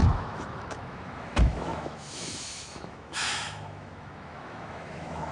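Two dull thumps inside a car, the SUV's doors shutting about half a second and one and a half seconds in, then a man's two long heavy sighs.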